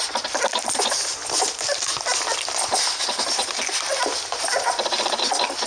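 Newborn standard poodle puppies suckling at their mother: a dense run of quick, wet smacking clicks, with small puppy squeaks and grunts among them.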